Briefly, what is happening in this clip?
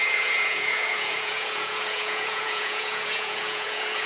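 Angle grinder with a cutting disc running steadily over a steady motor whine as it cuts into a metal vise.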